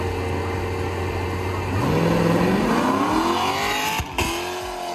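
Drag racing car launching off the line: the engine holds a steady low note, then about two seconds in its pitch climbs steeply as the car accelerates away. Just past four seconds there is a short break and the pitch drops, as at a gear shift, before the engine pulls on at a steadier pitch.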